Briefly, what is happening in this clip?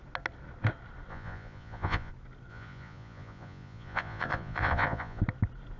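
Kayak in choppy water.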